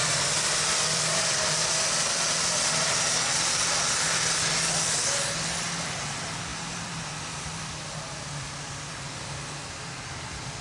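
Tractor engine working hard at full load while pulling a weight-transfer sled, with a loud hiss over it that cuts off about five seconds in. After that the engine sound fades steadily as the tractor moves away down the track.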